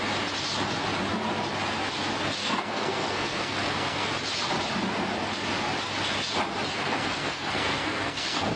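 Automatic bucket screen printing machine running: a steady mechanical hum and clatter, with a louder rush about every two seconds.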